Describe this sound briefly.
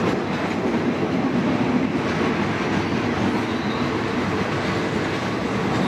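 Thai railway passenger coaches rolling slowly past close by as the train is reversed into the platform. Their wheels make a steady rumble on the rails.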